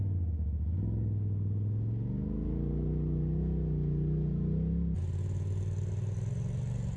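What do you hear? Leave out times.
Polaris RZR side-by-side engine running at low speed, its pitch rising and falling as the throttle comes on and off over rough trail.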